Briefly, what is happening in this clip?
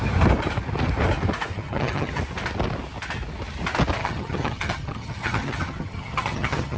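Intermodal freight train rolling past at close range, its wagons' wheels clacking over the rail joints in a long run of rapid knocks.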